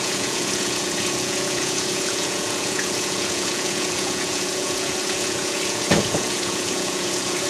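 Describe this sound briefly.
Water spraying and splashing from a fish-cage aerator fountain, over a steady hum.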